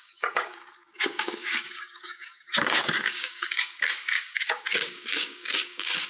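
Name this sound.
sandpaper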